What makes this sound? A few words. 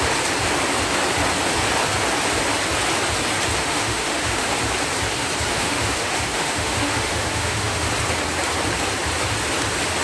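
forge blower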